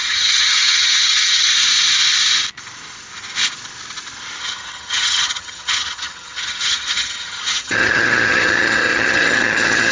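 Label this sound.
airbrush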